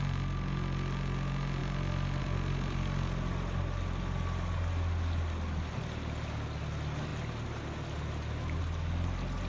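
2017 Yamaha 20 hp two-cylinder four-stroke outboard motor running steadily under way, pushing a small aluminium boat, with the churn of water at the stern.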